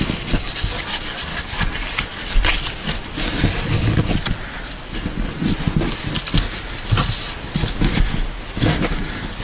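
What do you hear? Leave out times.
Hands handling strips of sari silk and a paper tag card on a wooden tabletop while knotting the fabric through the card's holes.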